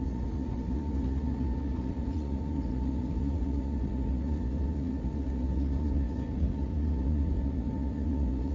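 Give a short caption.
Airliner's jet engines spooling up for takeoff.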